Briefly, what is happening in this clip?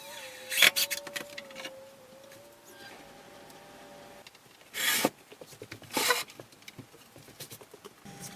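A cordless drill runs in short bursts, driving screws into a plywood cabinet box, with clicks and knocks of wood and tools in between.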